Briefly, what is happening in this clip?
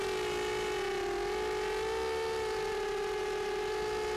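Whine of a small FPV quadcopter's four Sunnysky 2204 2300KV brushless motors spinning Gemfan 6045 propellers, heard through the onboard camera's microphone as a steady high hum of several close pitches.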